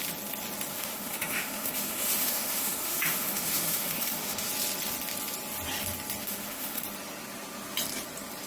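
Oil sizzling steadily in a nonstick frying pan under bread-wrapped potato rolls as they are turned with a fork and a wooden spoon. A few clicks of the utensils against the pan, the sharpest about three seconds in.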